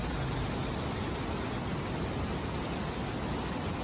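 Volcanic mudflow (lahar) of water, ash, sand and rocks rushing down a river channel: a loud, steady rushing noise with a heavy low rumble.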